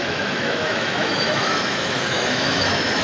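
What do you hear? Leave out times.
Steady din of a busy exhibition hall: many voices blended into a constant background wash.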